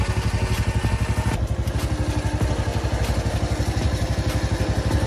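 Off-road buggy (UTV) engine idling steadily, with an even, rapid pulse.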